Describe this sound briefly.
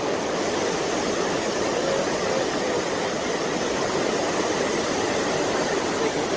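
Small waterfall, with river water spilling in a thin sheet over a straight ledge: a steady, even rush of falling water.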